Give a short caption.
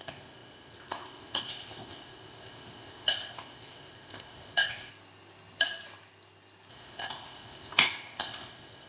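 A metal spoon clinking against a glass mixing bowl as chicken pieces are stirred into a yogurt-and-spice marinade: about ten sharp clinks at uneven intervals.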